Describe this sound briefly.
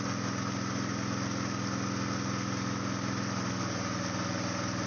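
Small boat engine, likely an outboard motor, running steadily.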